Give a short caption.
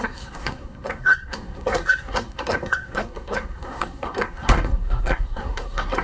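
Hydraulic floor jack being pumped by its long handle to lift a car: a quick run of metallic clicks and creaks.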